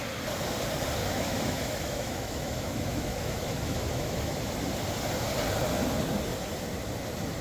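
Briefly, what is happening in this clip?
Sea waves breaking on a sandy beach and foam washing up the shore.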